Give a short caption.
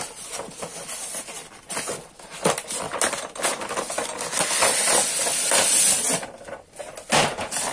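A cardboard box and white polystyrene tray holding a die-cast model truck being handled and opened: rubbing and scraping with several sharp knocks.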